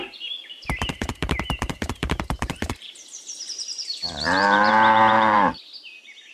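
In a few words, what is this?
cow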